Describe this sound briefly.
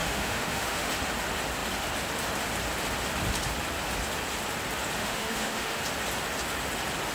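Loud, steady rain, with water pouring off the edge of a porch roof.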